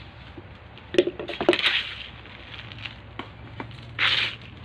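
Gritty adenium potting mix of coarse volcanic sand, burnt rice husk and compost being poured from a plastic scoop into a plastic pot and worked in by hand around the plant's base: crunching, rustling scrapes in a few short bursts, the loudest about one and a half seconds in and again about a second before the end.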